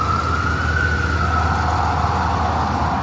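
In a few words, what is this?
siren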